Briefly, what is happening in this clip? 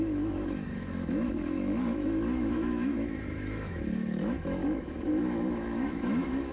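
Kawasaki KX250XC dirt bike's engine being ridden hard, revving up and dropping back again and again as the throttle is opened and closed.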